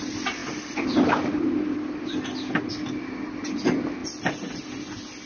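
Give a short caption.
Automatic case packer for aerosol cans running: a steady machine hum and hiss.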